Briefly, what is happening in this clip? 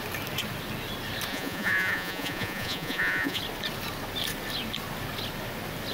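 Birds calling now and then.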